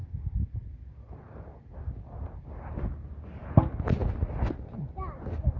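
Low wind and handling rumble on a phone microphone, with a single sharp knock about three and a half seconds in: a plastic toy bat hitting the ball. Short bits of voice come near the end.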